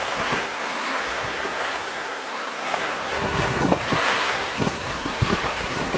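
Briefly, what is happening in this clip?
Heavy rain pouring down in a steady hiss.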